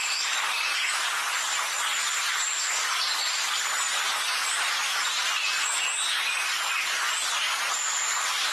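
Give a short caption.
Recently fledged blue-and-white flycatcher chick giving short, high calls, repeated at irregular intervals, over a steady background hiss.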